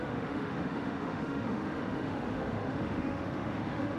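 Cat 6015B hydraulic mining excavator's diesel engine running steadily under load as it swings and dumps a bucket of sand into a dump truck.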